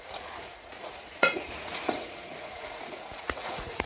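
Wooden spoon stirring a hot aluminium pot of pumpkin leaves and smoked beef, with a faint steady hiss from the cooking food and a few sharp knocks of the spoon against the pot.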